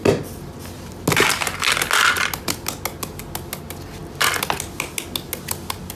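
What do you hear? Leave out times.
Hands handling small toys, boxes and plastic packets on a hard floor: irregular taps, clicks and crinkling plastic as items are picked up and set down.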